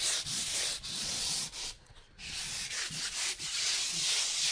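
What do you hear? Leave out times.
150-grit sandpaper rubbed by hand over a painted ceiling: a steady scratchy hiss of many short strokes.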